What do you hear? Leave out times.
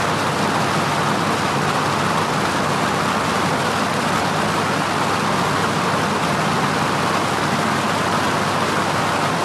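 Electric fan running steadily: an even, unchanging whoosh of moving air with a faint low hum underneath.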